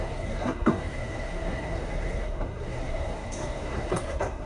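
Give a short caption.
Wide-format inkjet printer running.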